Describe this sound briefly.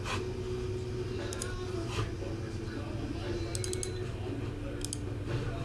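Computer mouse and keyboard clicks, scattered and in quick runs of two to four, over a steady low hum.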